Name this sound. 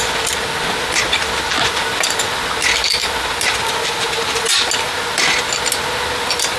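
metal parts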